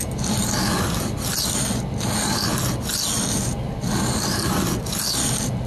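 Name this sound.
sharpening stone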